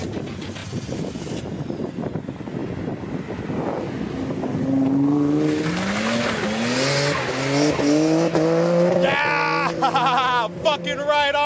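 Nissan Skyline R32's engine idling with a low rumble, then revving as the car pulls away from the curb. Its pitch climbs in several successive runs as it accelerates up the road.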